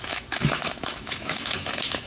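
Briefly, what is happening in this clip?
Foil trading-card pack wrapper crinkling and crackling as fingers work it open at the seal.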